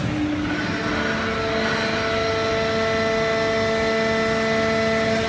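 Fully automatic horizontal hydraulic baler running: a steady machine noise, joined about half a second in by several steady whining tones that hold on.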